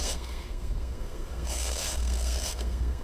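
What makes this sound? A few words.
fishing reel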